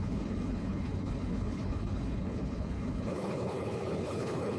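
Steady low engine and road rumble inside a pickup truck's cab as it moves off. A little over three seconds in the sound changes abruptly: the low rumble drops away and a brighter steady noise takes over.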